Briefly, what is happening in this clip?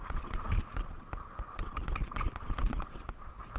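Rad Rover fat-tire e-bike on a rough dirt trail: the frame, rack and camera mount rattle and knock in quick, irregular jolts over the bumps, over the steady whine of its 750 W hub motor.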